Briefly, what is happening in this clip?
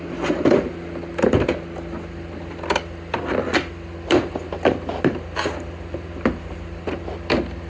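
Plastic VHS clamshell case being handled and snapped open and the cassette taken out: irregular sharp clicks and knocks of plastic on plastic.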